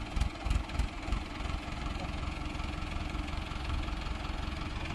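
Mahindra Arjun tractor's diesel engine idling, uneven for the first couple of seconds and then running steadier.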